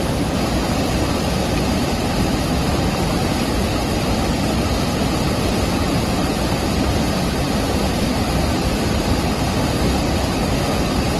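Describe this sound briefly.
Muddy flash-flood water rushing across a desert road and over a gravel bank, a steady, even rush of noise.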